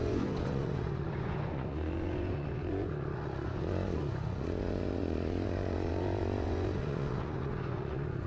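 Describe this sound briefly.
Dirt bike engine running under load.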